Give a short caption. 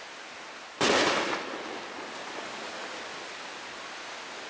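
Fireworks going off.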